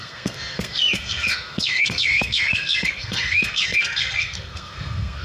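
A bird singing a quick series of repeated notes, each sweeping down and back, for about three and a half seconds, over a steady run of sharp clicks about three a second.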